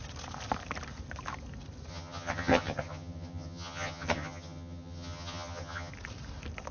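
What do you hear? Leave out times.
White sand-cement block being crumbled by hand over a basin of water: many scattered sharp crackles and crunches as pieces break off, with crumbs dropping into the water and hands sloshing and squishing in it.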